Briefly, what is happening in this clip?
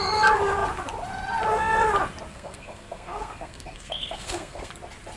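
A faint, quiet background.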